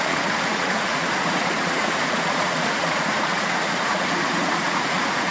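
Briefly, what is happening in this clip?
Steady rushing of a river's flowing water.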